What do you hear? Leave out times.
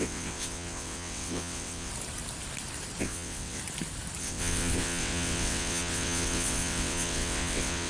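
Steady rain falling, with scattered single drops standing out as sharp ticks.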